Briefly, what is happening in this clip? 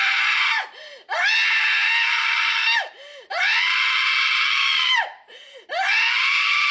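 A person screaming over and over.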